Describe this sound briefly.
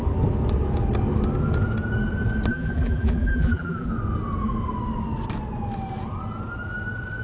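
An emergency vehicle siren wailing in slow cycles: each one rises quickly, holds briefly.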